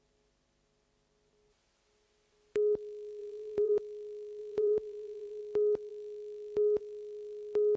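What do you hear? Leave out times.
Broadcast tape countdown-clock line-up tone.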